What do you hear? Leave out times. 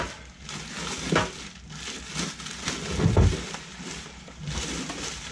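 Cardboard and plastic packaging rustling and crinkling as a portable propane heater is unpacked, broken by several sharp knocks.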